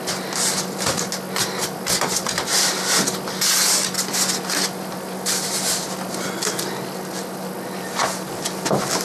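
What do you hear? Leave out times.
Foam wing halves of a model plane being handled and pushed together on a table: scattered light knocks and rustling of foam under the hands, over a faint steady low hum.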